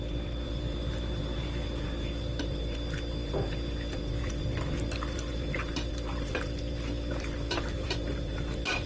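Gloved hands rubbing marinade into raw chicken pieces in a glass bowl: faint wet squelching with light taps against the glass, growing more frequent after the middle, and one sharper knock near the end, over a steady low hum.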